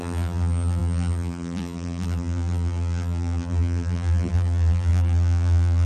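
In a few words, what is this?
street ambience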